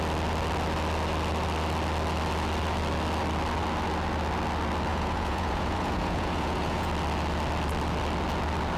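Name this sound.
aircraft engine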